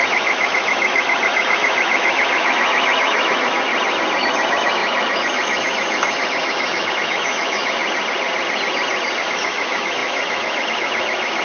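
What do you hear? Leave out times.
A steady, high-pitched buzz, rapidly pulsing and alarm-like, over the rush of a river in flood. A few short high chirps come and go.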